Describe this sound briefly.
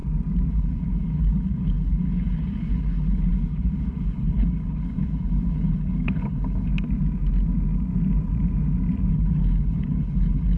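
Wind buffeting the microphone of a handlebar-mounted camera on a moving bicycle, a steady low rumble with a faint steady whine underneath.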